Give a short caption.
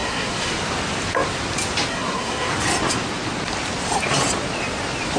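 A cleaver slicing raw beef on a wooden chopping board.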